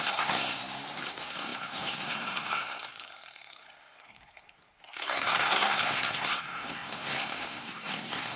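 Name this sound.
brush cutter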